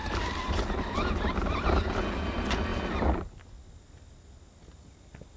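RC crawler's electric motor and geared drivetrain whining and rattling as the truck drives, heard from a camera mounted on its body; the whine wavers with throttle. It cuts off suddenly about three seconds in as the truck stops, leaving low background hiss and a couple of faint clicks.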